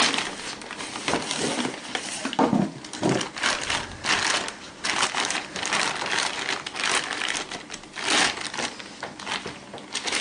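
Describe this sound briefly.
A clear plastic bag crinkling and rustling in irregular bursts as a new wheel hub bearing assembly is handled and unwrapped from it.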